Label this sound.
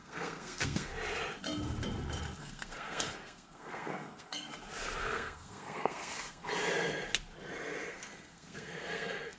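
breathing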